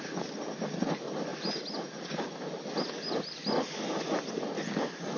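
Footsteps crunching on a gravel road as hikers walk. A bird calls in quick runs of two to four short high notes, twice.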